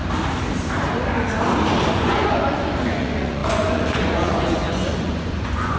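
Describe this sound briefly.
Table tennis ball clicking off paddles and the table during play, with people talking in the background.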